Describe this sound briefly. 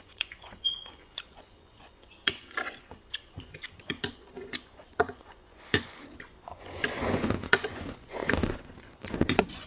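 A person biting and chewing food close to the microphone, with irregular crunches and clicks.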